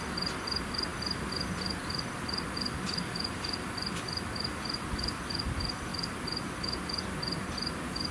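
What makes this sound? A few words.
insect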